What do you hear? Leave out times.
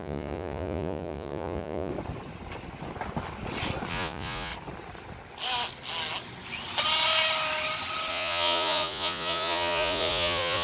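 Low machine rumble with a few knocks.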